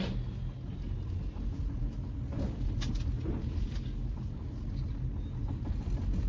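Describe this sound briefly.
Car driving, its low road and engine rumble heard from inside the cabin.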